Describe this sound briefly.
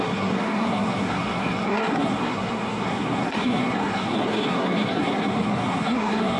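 Steady whir and hum of a running Pentium Pro desktop computer's fans.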